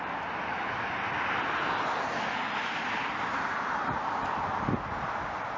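Peugeot 208 hatchback driving past, its tyre and engine noise swelling as it approaches and passes close by, then cutting off suddenly near the end.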